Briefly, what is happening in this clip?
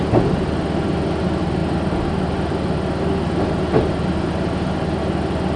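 Interior of a JR Shikoku KiHa 185-series diesel railcar on the move.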